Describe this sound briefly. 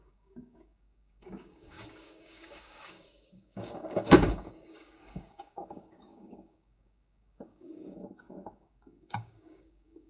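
Hands handling a clear plastic tray and the things on it: scattered taps, knocks and rubbing on hard plastic.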